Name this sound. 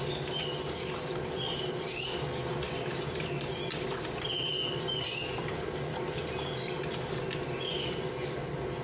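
canary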